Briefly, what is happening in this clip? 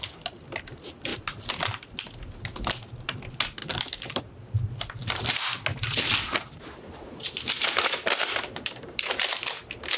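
Parchment paper crinkling and rustling as dough is rolled out under it with a rolling pin and the top sheet is peeled away.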